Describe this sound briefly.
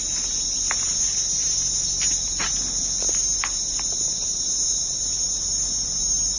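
Insects droning steadily at a high pitch, with a few faint short chirps scattered through it.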